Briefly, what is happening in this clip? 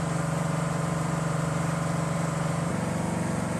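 Craftsman lawn tractor's 17.5 HP OHV engine running steadily. Its speed steps up and down several times.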